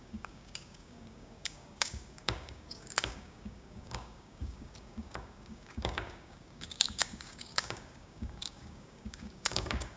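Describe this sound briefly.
Slab of dalgona honeycomb candy being struck and broken with a blade tip on a wooden table.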